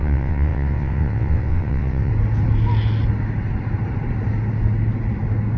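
Low, steady hum of passing road traffic, a little louder in the middle.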